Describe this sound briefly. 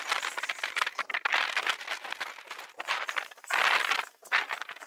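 Crackling, rattling rush of wind and road noise picked up by a bicycle-mounted camera while riding a folding bike.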